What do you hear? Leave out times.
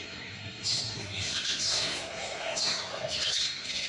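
Female house sparrow chirping.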